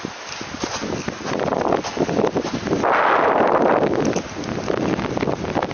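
Footsteps crunching in snow, with rustling throughout. About two and a half seconds in there is a louder rushing noise for about a second.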